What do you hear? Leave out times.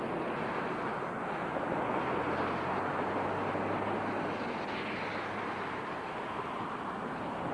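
Steady rushing outdoor noise.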